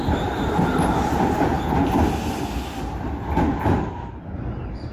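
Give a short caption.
Series 8900 electric commuter train pulling away, its traction drive whining in a series of rising tones that climb step by step as it gathers speed, over the rumble of wheels on rail.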